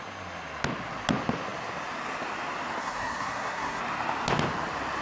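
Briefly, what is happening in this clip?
Aerial fireworks shells bursting at a display: a long run of sharp bangs, some close together, with stretches of noise between the bursts.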